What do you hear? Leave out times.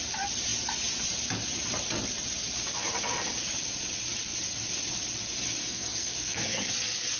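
Scallops and flour-dusted flounder fillets searing in a hot stainless sauté pan on a gas burner, a steady sizzle of fat, with a few light clicks and knocks of metal on the pan.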